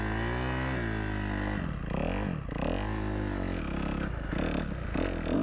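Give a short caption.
Dirt bike engine being ridden close to the microphone.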